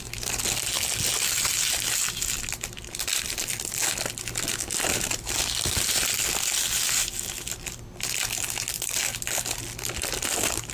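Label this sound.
card pack wrapper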